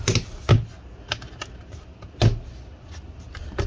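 Clicks and knocks of an HP 14-dq1033cl laptop being handled: it is turned over, set down and its lid opened. There are about six separate knocks, the loudest about two and a half seconds in.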